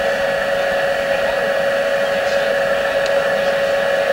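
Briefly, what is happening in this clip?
Steady mechanical hum at an even pitch, one constant tone with fainter higher ones over a light hiss, like engine or equipment noise on an old broadcast sound track.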